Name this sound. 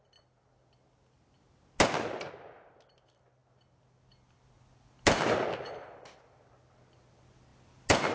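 pistol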